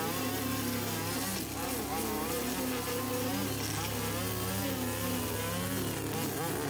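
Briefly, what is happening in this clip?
Petrol string trimmer running.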